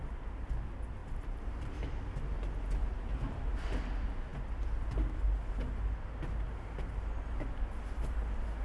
Vohwinkel-Mitte, Wuppertal, Deutschland - Schwebebahn Station Vohwinkel
Waiting in the station on the next train. Train is turning around in the station.
Nordrhein-Westfalen, Deutschland, European Union, 11 July 2013, 07:39